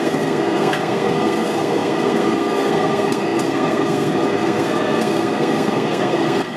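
Large electric bakery mixer running steadily as it beats batter in a steel pot, with a constant motor whine; the level drops a little about six seconds in.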